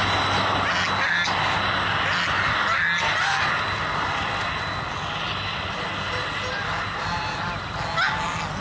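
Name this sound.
goose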